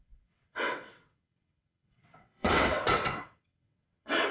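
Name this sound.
man's breathing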